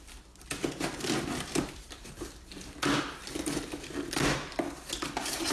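Cardboard shipping box being torn open by hand: scratching and rustling of cardboard, with two loud sharp rips, about three seconds in and again a second and a half later.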